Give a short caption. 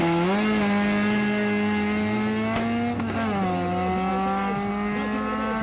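Drag race between a VW Bora and a small hatchback.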